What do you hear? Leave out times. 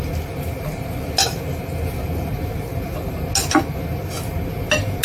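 A spatula clinking and scraping against a wok and a ceramic plate while stir-fried rice noodles are dished out. There are about eight sharp, irregular knocks with a brief ring, over a low steady hum.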